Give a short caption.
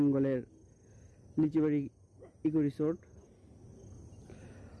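A man speaking in short bursts, the loudest sound. Behind him, a steady high-pitched trill of insects runs without a break.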